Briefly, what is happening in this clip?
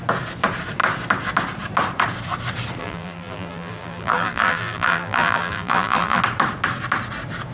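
Chalk writing on a blackboard: short, sharp taps and strokes in quick runs.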